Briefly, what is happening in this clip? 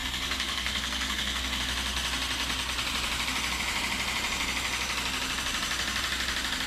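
Construction-site diesel engine running.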